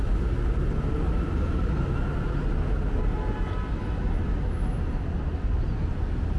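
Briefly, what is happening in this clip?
City street traffic: cars and other vehicles running and passing.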